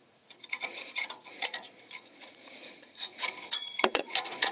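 Steel hand tool working the rusty hold-down spring and pin of a rear parking brake shoe, a string of small irregular metallic clicks and scrapes. A brief high metallic squeal comes about three and a half seconds in, followed by a few sharper clicks.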